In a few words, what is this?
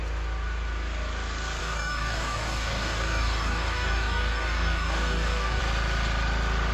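generator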